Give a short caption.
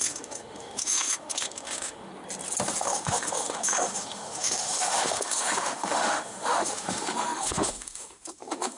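Close rustling, clicking and jangling of a police officer's gear and body-worn camera rubbing against clothing as he moves in a patrol car's driver's seat.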